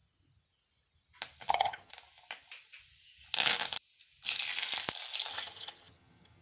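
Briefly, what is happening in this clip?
Hot oil sizzling in a metal kadai as a tempering of seeds and dal fries, in several short stretches that start and stop abruptly.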